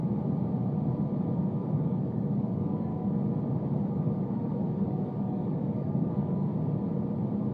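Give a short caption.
Steady cabin noise of an Airbus A320 on final approach.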